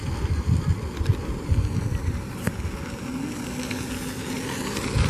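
Wind buffeting the microphone in uneven gusts, with a faint steady hum for about a second past the middle.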